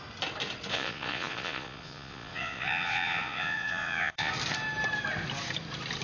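A rooster crowing, one long call starting about two seconds in, after a few light clinks of metal cooking utensils.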